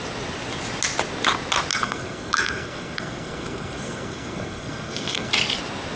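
Black plastic screw cap being twisted off a small glass concentrate jar: a run of sharp clicks between about a half and three seconds in, and a second short cluster of clicks about five seconds in as the cap comes off and is set down.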